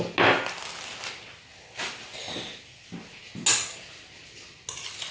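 Kitchenware knocking and clattering: a handful of separate sharp knocks, the loudest about half a second in and another strong one a little past the middle.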